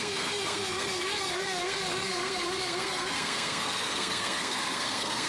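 Motorcycle engine revved hard and held at high revs, so loud that it overloads the recording. Its pitch wavers up and down about three times a second, and about two-thirds of the way through the held note breaks up into loud, ragged exhaust noise.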